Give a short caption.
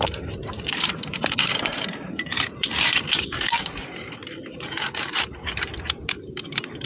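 Via ferrata carabiners clinking and scraping against the steel safety cable and each other as the climber moves along the route. It comes in irregular clicks and short scrapes.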